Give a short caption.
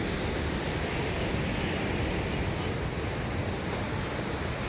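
Pacific Ocean surf.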